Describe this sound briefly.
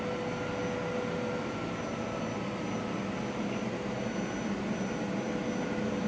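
Steady outdoor background hum of distant machinery, with a faint whine that wavers slowly in pitch.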